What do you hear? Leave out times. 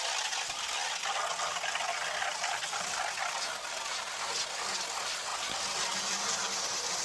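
Water spraying hard from a hose into a metal grill-smoker, rinsing out oven cleaner.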